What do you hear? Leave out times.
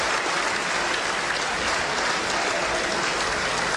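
Audience applauding steadily, a dense clapping that holds at full strength throughout.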